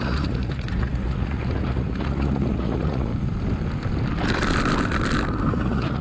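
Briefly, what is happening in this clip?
Wind buffeting the microphone and mountain-bike tyres rumbling over a dirt track while descending, with a few louder spells of hiss.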